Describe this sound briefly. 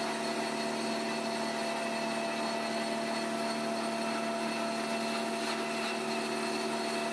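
Rotary carpet extractor running steadily as it works the carpet: its spinning cleaning head and the vacuum suction through the hose make one unbroken drone with a steady high whine.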